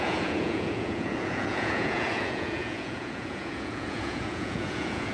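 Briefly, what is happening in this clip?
SNCF BB 26000 electric locomotive hauling a freight train of tank wagons past.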